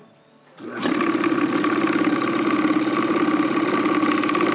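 Spex Industries 8000 Mixer Mill switched on about a second in: the motor and its clamp arm start shaking at once and run loud and steady with a fast, even chatter.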